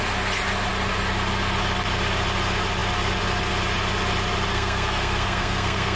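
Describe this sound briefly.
The 2013 Mitsubishi Outlander Sport's 2.0-litre four-cylinder engine idling steadily, heard at the exhaust tailpipe.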